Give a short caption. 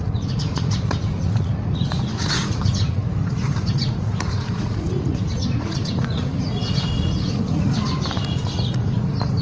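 A hand squeezing and turning wet pakora batter of chopped potato, onion and gram flour in a steel bowl, making squelching and rustling sounds with a few sharp clicks.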